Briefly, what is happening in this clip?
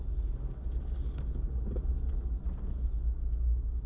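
Four-wheel-drive vehicle driving along a soft sand track: a steady low engine and drivetrain rumble.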